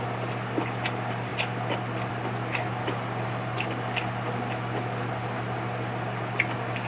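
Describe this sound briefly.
Close-up wet chewing of a mouthful of gimbap: soft squishy mouth sounds and small lip and tongue clicks, over a steady low hum.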